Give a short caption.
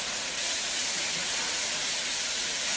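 Syringe assembly machine running: a steady mechanical hiss and hum.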